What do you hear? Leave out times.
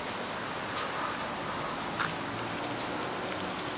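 Night insects chirring without a break in two high-pitched bands, the lower one a fast pulsing trill. A few faint clicks are heard.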